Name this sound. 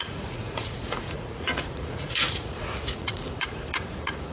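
chopping knife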